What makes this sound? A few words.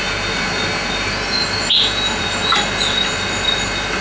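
songbirds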